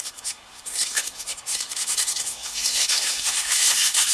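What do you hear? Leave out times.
Tissue rubbing and scrubbing old dried thermal paste off a laptop's copper heatsink contact plates.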